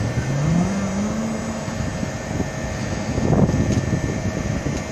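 Haier AV14IMSEVA MRV outdoor unit running, its inverter compressor turning at full speed: a steady mechanical hum and rush, with one tone rising in pitch about a second in.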